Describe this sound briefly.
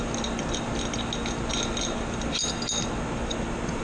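Light metal clinks and ticks as a small nut and washer are worked onto an inner tube's valve stem through a metal aircraft wheel half.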